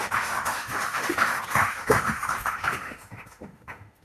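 Audience applauding, a dense patter of clapping that thins and dies away near the end.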